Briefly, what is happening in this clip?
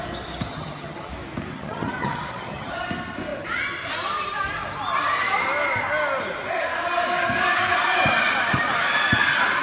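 Basketball bouncing on a hard court during a children's game.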